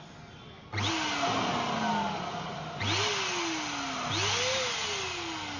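Electric balloon pump inflating a latex balloon: a motor whir with a rush of air, starting about half a second in and restarted twice, each time its pitch jumping up and then slowly sagging.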